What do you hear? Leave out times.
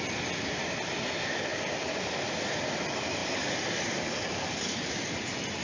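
Long train of empty flat wagons rolling steadily past on the rails with a continuous rumble and the clickety-clack of wheels over rail joints.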